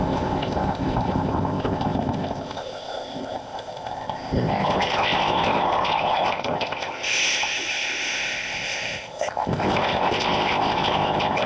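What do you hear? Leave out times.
Scuba diver breathing through a regulator underwater, heard through the camera's underwater housing: several loud gurgling rushes of exhaled bubbles, with quieter stretches between.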